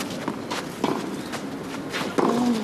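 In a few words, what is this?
tennis ball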